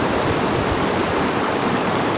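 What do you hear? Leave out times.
Shallow mountain stream running over boulders and small rapids: a steady rush of water.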